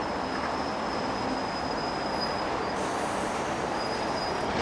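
JR East Series 205 electric commuter train standing at the platform: a steady running noise with a thin high-pitched whine that stops about three seconds in and comes back briefly. There is a single click near the end.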